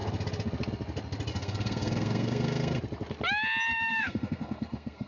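A golf cart's small engine pulling away, its pulsing note rising in pitch for about three seconds and then easing off. A short, high, steady tone sounds about three and a half seconds in.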